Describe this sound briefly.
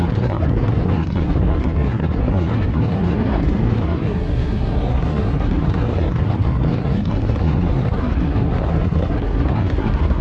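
Loud, steady wind rush over the microphone of a Honda CB650R motorcycle at riding speed, heavy in the low end.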